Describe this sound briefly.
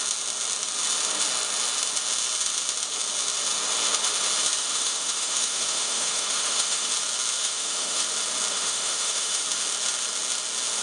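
MIG welding arc laying a fillet bead on a steel T-joint.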